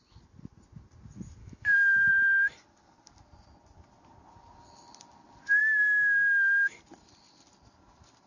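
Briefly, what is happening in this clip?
Two long, steady whistle blasts at one high pitch.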